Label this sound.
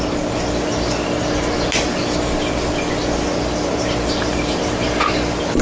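paint palette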